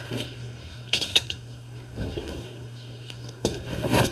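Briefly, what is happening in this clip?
Irregular clicks, taps and rustling of objects being handled, over a low steady hum.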